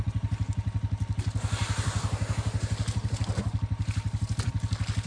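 An engine idling steadily, a low even throb of about ten pulses a second. A brief rustling swell comes about two seconds in.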